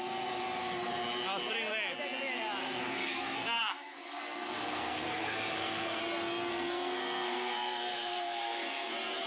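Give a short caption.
Racing boats' 30 hp three-cylinder outboard engines running flat out, a loud, steady drone of several engines whose pitches waver against each other.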